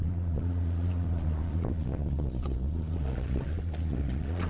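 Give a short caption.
A fishing boat's motor running with a steady low hum.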